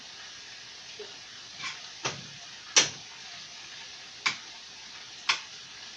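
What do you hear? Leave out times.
A cooking utensil clinking against a frying pan of ground pork, beans and potatoes as it is stirred: about seven short, sharp clinks at uneven intervals.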